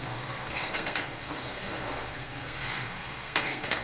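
Spatula stirring soya chunks and potatoes in oil in a steel kadhai: a steady sizzle, with several scrapes of the spatula against the pan, the sharpest a little before the end.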